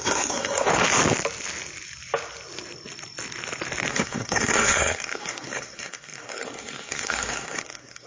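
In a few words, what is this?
rustling vegetation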